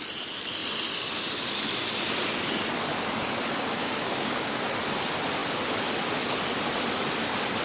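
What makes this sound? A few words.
frying food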